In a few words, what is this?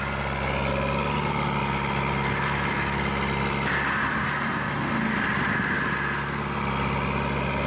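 forestry mulcher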